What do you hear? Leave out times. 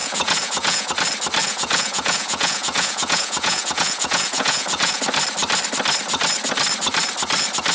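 Lister B single-cylinder stationary engine running steadily, with a fast, even mechanical clatter from its valve gear that does not change.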